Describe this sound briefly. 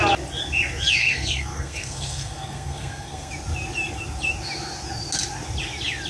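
Small birds chirping faintly: many short, quick calls.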